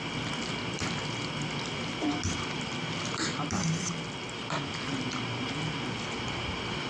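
Metal fork clinking and scraping against a ceramic plate while twirling spaghetti in sauce: four sharp clinks, two of them close together near the middle, with softer stirring sounds between.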